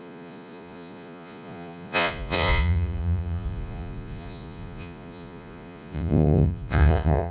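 Crockery being handled on a kitchen counter: two sharp knocks about one and a half seconds in as a mug is picked up, then a duller clatter and two more knocks near the end as it is set back down among other kitchenware.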